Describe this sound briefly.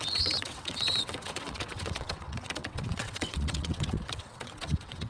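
Racing pigeons pecking feed off a hard path, a quick, irregular run of small beak taps and clicks.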